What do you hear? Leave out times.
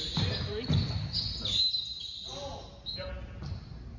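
Basketball game on a hardwood gym court: the ball bouncing as it is dribbled and passed, short high sneaker squeaks, and players' indistinct shouts, echoing in a large hall.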